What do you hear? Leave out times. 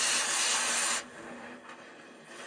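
Oxy-fuel cutting torch hissing steadily as it cuts off a nut.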